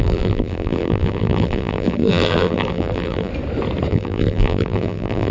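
A climber's handling noise on rock and snow: scattered clicks and knocks of metal climbing gear and gloved hands against granite, with a short scraping hiss about two seconds in.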